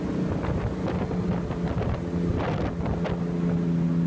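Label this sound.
jet boat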